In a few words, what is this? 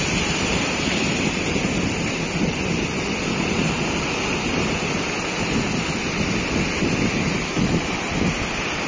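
ocean waves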